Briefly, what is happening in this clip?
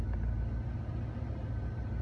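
Chrysler-group car engine running steadily on a held throttle, a low rumble with a faint steady high whine above it. It will not idle by itself; the scan tool reports an idle air control valve motor circuit fault (P0505), which the owner takes as the reason it won't idle properly.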